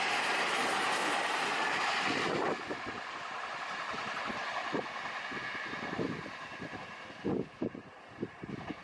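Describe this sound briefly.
A Nankai 10000 series electric limited express train passes close by.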